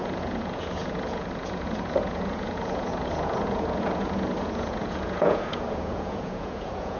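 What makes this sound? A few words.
paintbrush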